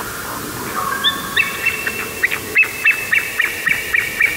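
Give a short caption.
White-tailed eagle calling.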